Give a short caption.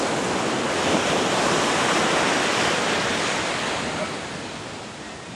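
Ocean surf breaking and washing up a sandy beach, a steady rushing that swells and fades in three slow surges as each wave comes in.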